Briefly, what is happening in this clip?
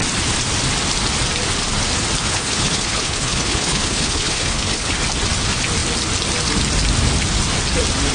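Heavy rain pouring steadily on lawns, pavement and trees.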